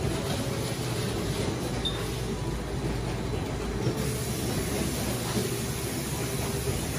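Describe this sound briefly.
Aluminum can filling line running, with cans moving along the conveyor rail: a steady mechanical running noise with a constant hum.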